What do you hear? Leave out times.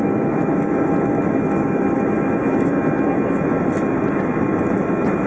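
Airbus A320 jet engines heard from inside the cabin, spooling up for takeoff.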